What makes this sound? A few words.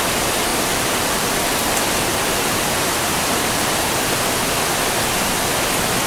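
waterfall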